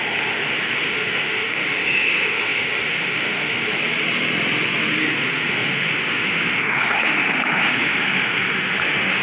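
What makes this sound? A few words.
cough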